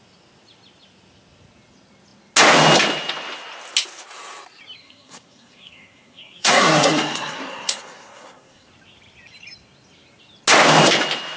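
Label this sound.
rifle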